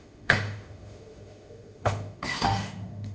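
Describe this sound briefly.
Stainless steel spoon stirring a thick sprouted green gram (moong) mixture in a stainless steel pan, scraping through it with two sharp metal-on-metal clinks against the pan.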